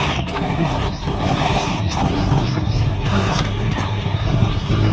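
Cow being milked by hand into a steel pot: irregular squirts of milk hitting the pot, roughly one a second, over a steady low hum. Faint bird chirps can be heard.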